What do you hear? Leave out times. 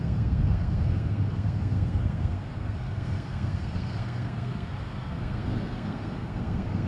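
John Deere 6920 tractor's six-cylinder diesel running steadily under load as it pulls a harrow across tilled ground.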